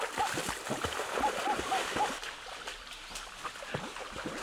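Water splashing and sloshing in a shallow creek. Over it, an animal gives a run of quick, repeated high calls near the start and again about one and a half seconds in.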